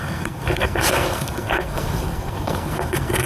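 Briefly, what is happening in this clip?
Footsteps of someone walking on gravel.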